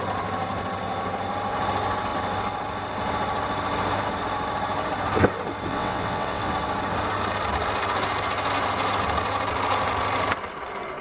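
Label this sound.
lathe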